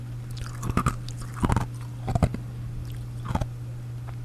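An ice cube being crunched and chewed in the mouth close to the microphone, done as ASMR: four short wet crunches about a second apart, over a faint steady hum.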